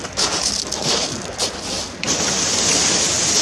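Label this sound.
shingle crunching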